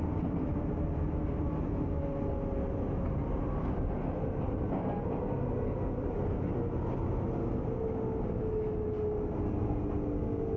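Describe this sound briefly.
Running sound inside a JR West 201-series chopper-controlled electric motor car: steady rumble of wheels on rail under a constant motor hum.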